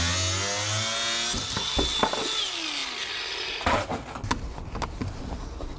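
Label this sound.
angle grinder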